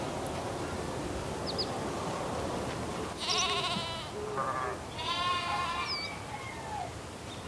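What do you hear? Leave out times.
Goats bleating.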